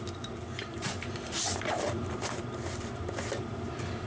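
Workbench handling noises: scattered light clicks and rustles of parts and plastic containers being moved about on cardboard, with a louder scrape about one and a half seconds in, over a steady low hum.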